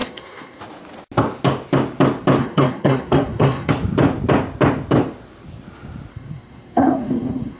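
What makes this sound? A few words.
hammer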